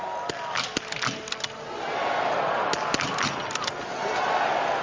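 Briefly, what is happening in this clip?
Biathlon .22 small-bore rifles firing in the standing position: two athletes side by side loose many sharp cracks at irregular intervals.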